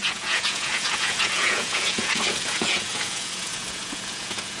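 A metal spoon stirring and scraping through a dry flour-and-salt mixture in a mixing bowl: a steady gritty scraping made of many quick strokes.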